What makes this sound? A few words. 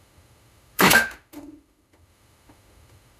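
air stapler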